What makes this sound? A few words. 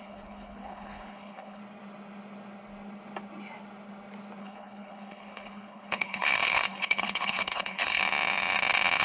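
welder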